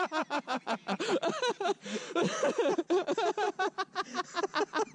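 Men laughing in quick, repeated voice pulses, several a second.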